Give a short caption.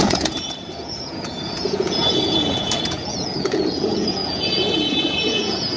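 A flock of domestic pigeons cooing over and over while they feed, with the light tapping of beaks pecking grain and higher chirps now and then.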